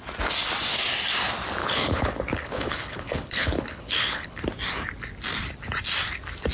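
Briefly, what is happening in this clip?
Sphynx cat grooming itself, its tongue licking over its bare skin in quick, irregular wet strokes and small clicks.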